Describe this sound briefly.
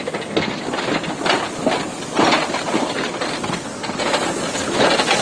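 Railway sounds of a train rolling, with scattered knocks and clanks.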